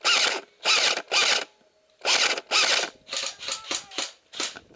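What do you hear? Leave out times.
Airsoft AK-pattern electric rifle firing full-auto bursts close to the microphone.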